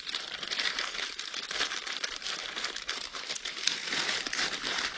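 Clear plastic packaging crinkling and rustling as hands pull a phone-mount cradle out of it, a continuous run of small crackles.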